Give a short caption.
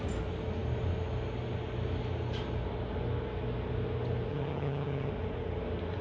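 Dover elevator car running between floors.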